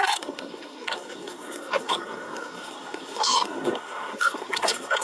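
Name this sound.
animal calls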